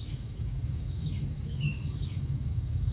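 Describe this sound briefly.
Steady high-pitched insect chorus with a regular faint pulsing, with scattered short bird chirps over a low wind rumble.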